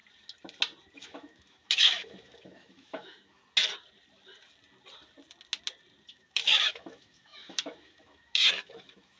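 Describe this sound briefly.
A metal utensil scraping and clanking against a large wok as chayote shoots are stirred and tossed. The scrapes and knocks come irregularly.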